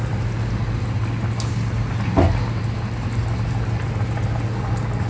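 A braise of lamb shanks in tomato and red-wine sauce simmering in an enamelled pot, over a steady low hum, with one sharp knock about two and a half seconds in.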